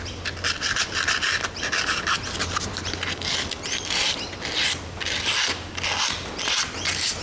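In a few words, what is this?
sandpaper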